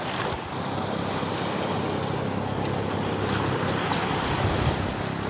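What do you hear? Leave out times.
Small ocean waves breaking and washing up the beach in a steady rush, with wind buffeting the microphone.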